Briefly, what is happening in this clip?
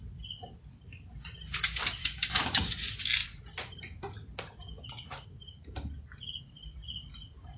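Crisp crunching of firm, unripe Indian mango being cut and bitten.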